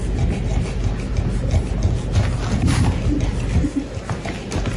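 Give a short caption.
A cloth towel on a line being dragged and rubbed across a floor mat while a puppy chases and tugs at it: low rough rustling and scuffing, with a few light knocks.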